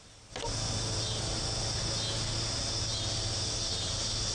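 Steady, high-pitched chorus of insects such as crickets. Right at the start it is broken by a sharp click, about half a second of silence and a second click.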